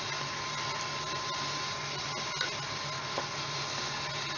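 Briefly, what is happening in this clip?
Kimchi and ground chicken sizzling in a frying pan while a wooden spatula stirs and scrapes it, with small clicks, over a steady hum.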